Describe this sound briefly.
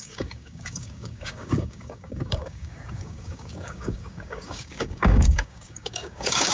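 Keys jangling and small clicks and rattles as a dog climbs into a car and someone settles into the driver's seat.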